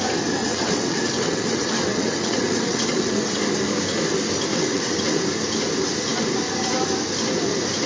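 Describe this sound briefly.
Four-line tissue paper making machine running at production speed: a loud, steady mechanical clatter of its folding and cutting mechanism.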